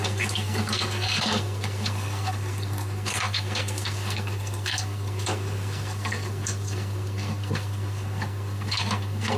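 Scattered light clicks and knocks of plastic flush-valve parts being handled and pushed into place inside a ceramic toilet cistern, the sharpest about one and three seconds in, over a steady low hum.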